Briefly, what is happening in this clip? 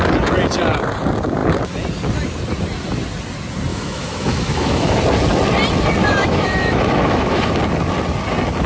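Strong, gusting storm wind from a passing hurricane buffeting the microphone, over the rush of heavy breaking surf.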